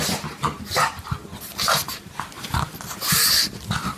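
A pug's short, irregular snorts and breaths as it roots in its fabric dog bed for its toy, with a louder hissy breath near the end.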